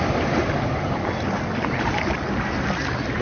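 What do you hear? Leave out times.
Surf washing onto the beach, with wind buffeting the microphone.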